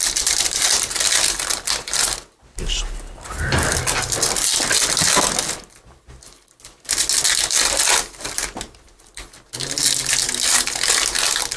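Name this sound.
card pack wrapper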